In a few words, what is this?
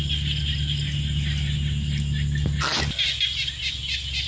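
metal pipe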